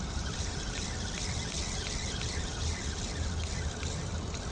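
Lew's spinning reel being cranked to retrieve a small crankbait: faint regular ticks, about three a second, over a steady hiss and low rumble.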